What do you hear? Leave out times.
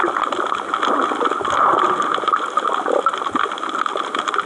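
Underwater ambience over a sandy sea floor: a continuous crackling hiss made of many tiny clicks, with a few short, low, bubbly sounds scattered through.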